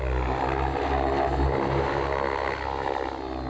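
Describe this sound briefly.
Thunder Tiger Raptor E700 electric RC helicopter in flight at low head speed, rotor and motor sound rising and falling in pitch and loudness as it manoeuvres.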